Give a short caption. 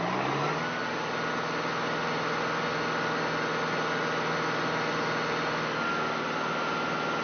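Tractor-driven Gafner Roto side-discharge manure spreader running, a steady machine sound with a whining tone.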